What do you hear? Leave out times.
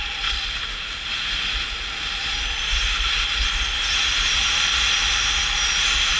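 Skis hissing over packed snow at speed, with wind buffeting the microphone as a low rumble.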